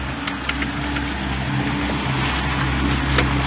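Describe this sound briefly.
Mercury outboard motor running steadily with the boat under way, water rushing and splashing past the hull.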